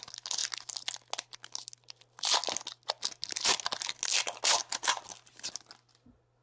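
Foil wrapper of a trading-card pack being torn open and crumpled: a run of sharp crinkling crackles, loudest in the middle, dying away about a second before the end.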